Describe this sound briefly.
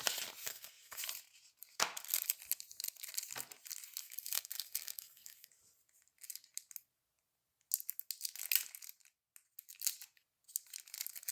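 Paper and plastic card packaging rustling, crinkling and tearing in irregular bursts as a wrapped deck of trading cards is handled and opened.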